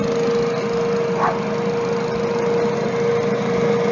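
Walk-behind wheeled leaf blower running steadily, a constant engine drone with a held whine. A single short dog bark about one and a half seconds in.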